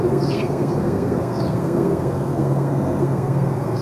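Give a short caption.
A flock of house sparrows chirping.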